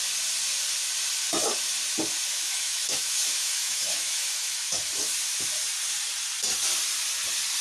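Leafy greens (bhaji) frying with a steady sizzle in a kadhai over a wood fire, stirred with a metal ladle that knocks against the pan now and then; the sharpest knock comes about six and a half seconds in.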